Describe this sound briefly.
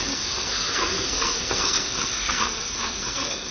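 Steam locomotive sound: a hiss that builds up.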